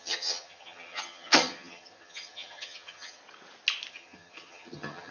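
Wet mouth sounds of eating baked spaghetti: slurping and chewing with scattered sharp clicks, the loudest a little under one and a half seconds in. A fork knocks in the glass baking dish about three and a half seconds in.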